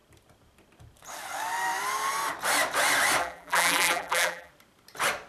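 Cordless drill driving a square-drive drywall screw through a grab bar's mounting flange into the wall: from about half a second in, a motor whine that rises and falls in pitch for a second and a half, then three short bursts of the drill.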